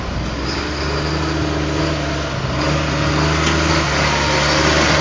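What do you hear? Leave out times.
Diesel engine of an M142 HIMARS rocket launcher truck running as the truck drives by on a dirt track, growing louder as it comes closer.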